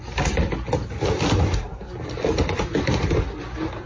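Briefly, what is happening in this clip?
Irregular light clicks, knocks and rustling from things being handled and rummaged through close to the microphone.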